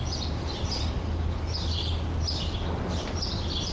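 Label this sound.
bird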